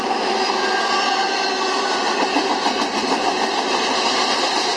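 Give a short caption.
Union Pacific double-stack container freight train passing at speed.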